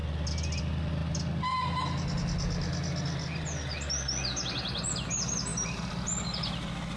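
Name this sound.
RC truck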